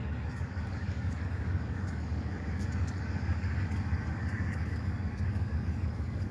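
Union Pacific double-stack container train approaching with its diesel locomotives leading: a steady low rumble.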